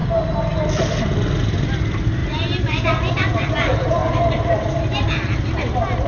Soundscapes > Urban
Street Ambience, Bak Peng, Thailand (March 20, 2019)
Ambient recording of street life in Bak Peng, Thailand, from March 20, 2019. Features local activity, people, motorbikes, and typical urban sounds.